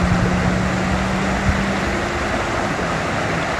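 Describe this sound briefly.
Steady rush of a wide river flowing fast over shallow riffles.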